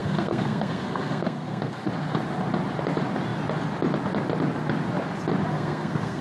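Aerial fireworks bursting in quick, irregular succession, several bangs a second, over a steady low rumble.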